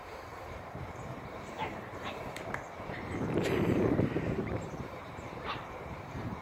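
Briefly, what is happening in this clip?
Young Cavapoo puppy yipping now and then in short, scattered calls.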